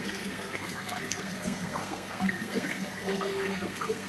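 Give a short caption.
Water running and splashing in a koi pond.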